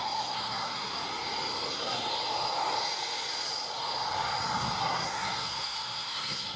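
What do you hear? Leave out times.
A Eurofighter Typhoon's twin EJ200 turbofan engines running at taxi power as the jet turns onto the runway: a steady jet whine with a high tone and a lower one, swelling and easing slightly.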